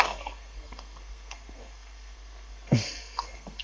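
Mostly quiet room with faint handling noises: a short rustle at the start, a few small clicks, and a brief thump about three seconds in.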